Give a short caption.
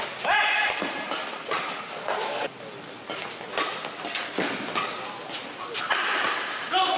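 Badminton rackets striking the shuttlecock again and again through fast doubles rallies; the smashes give sharp cracks like a pistol shot. Players' shouts and calls come in between the strokes.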